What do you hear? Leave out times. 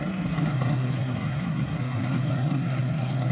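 Diesel freight locomotive's engine running with a steady, loud low drone as it hauls a double-stack container train past.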